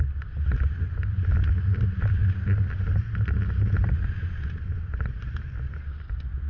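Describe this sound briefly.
Skis carving and scraping on firm snow through a run of turns, with heavy wind rumble on the camera's microphone at speed.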